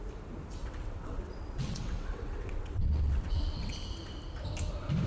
in front of the sports hall / gymnasium at Ziherlova ulica, late evening.
(Sony PCM D50, DPA4060)
Ljubljana, Slovenia, 5 November 2012